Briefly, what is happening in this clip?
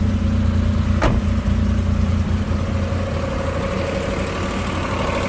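Small three-cylinder engine of a Daewoo Tico idling steadily.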